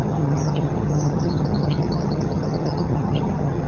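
Small birds chirping: a quick run of short high notes for a couple of seconds, over a steady low rumble.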